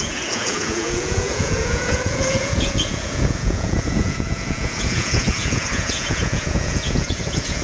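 Electric rental go-kart at speed, heard from on board: a steady rumble of the kart over the track with the electric motor's whine rising in pitch about a second in as it accelerates.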